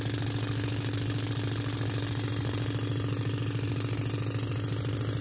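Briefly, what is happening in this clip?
Pneumatic rock drill hammering steadily and rapidly into rock, powered by air from a tractor-driven compressor whose engine runs underneath.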